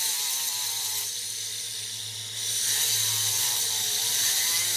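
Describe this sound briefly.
A jeweller's rotary tool running, its spinning bit grinding and finishing a small metal hexagram pendant.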